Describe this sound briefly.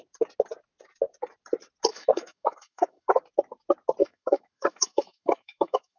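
A small group clapping.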